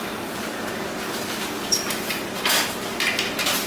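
Handling noise from the plastic underside of a Technics turntable: a few light clicks and rubs as fingers work at a part, the loudest about two-thirds of the way through, over a low hiss.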